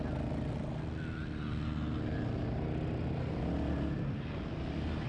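Quad ATV engine running steadily under throttle while riding through sand, its note swelling slightly about three and a half seconds in.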